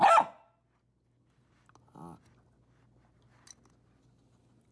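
A Jack Russell terrier gives one loud, sharp, high-pitched bark, then a short, low growl about two seconds later.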